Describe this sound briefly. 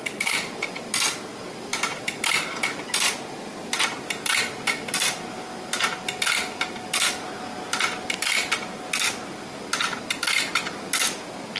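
Wooden-gear pendulum clock ticking.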